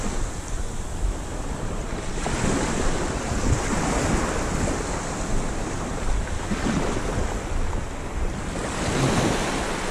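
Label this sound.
waves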